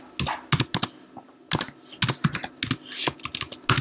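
Typing on a computer keyboard: irregular runs of keystrokes, with a short break just over a second in.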